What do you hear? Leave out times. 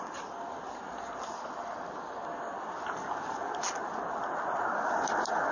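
Street noise picked up by a body-worn camera, with a few sharp clicks of handling, as a steady rushing hiss.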